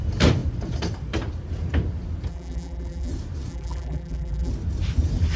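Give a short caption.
Scattered light clicks and knocks of thin wooden strips being handled and laid into a gluing jig.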